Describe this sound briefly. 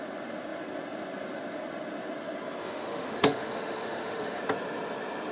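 Cooling fan of a Nevada PS-30M 30 A regulated power supply running steadily, a noisy whoosh like a small hairdryer.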